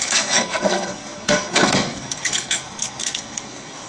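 Chicken pieces being pressed and turned in a dish of flour: uneven rubbing and scraping, with two sharp knocks about half a second apart, one and a half seconds in.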